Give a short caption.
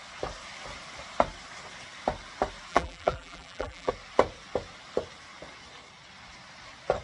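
Ground turkey sausage sizzling as it browns in an oiled skillet.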